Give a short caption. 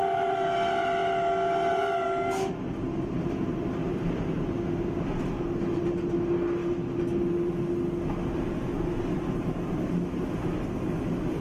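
PESA ATR 220 diesel railcar running steadily, heard from the driver's cab.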